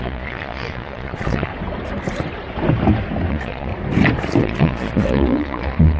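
Wind rumbling on the microphone over small waves lapping on a pebble shore, with a few short knocks and crunches, the loudest about four seconds in and again near the end.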